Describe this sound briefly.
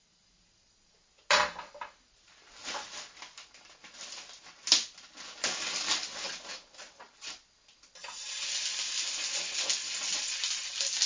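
A frying pan is knocked down onto a burner grate, with a few clatters.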